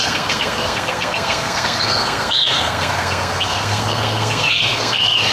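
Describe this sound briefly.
Several songbirds chirping and trilling again and again over a steady outdoor background hiss.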